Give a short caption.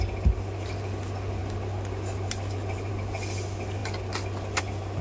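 Small clicks and a few soft knocks from handling things on a work table.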